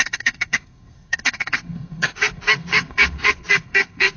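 Mallard duck call blown in quick, even runs of quacks, with a short break about a second in, then about four to five quacks a second.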